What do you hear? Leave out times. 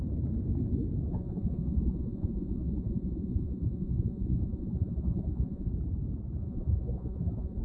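Deep underwater ambience: a steady low rumble with scattered bubbling gurgles, and a faint steady high hum.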